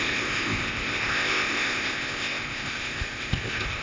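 Churning whitewater rushing steadily at the foot of a weir, with a single light knock about three seconds in.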